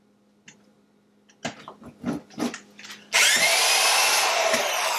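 Power drill with a 1-inch hole saw cutting through the plastic of a refrigerator door. A few short bursts come first, then a little past halfway it runs continuously with a rising whine, and the pitch starts to fall near the end.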